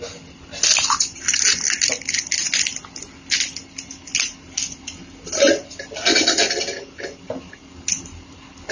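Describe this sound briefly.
An egg being cracked on the rim of a steel tumbler.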